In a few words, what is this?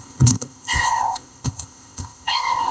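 cat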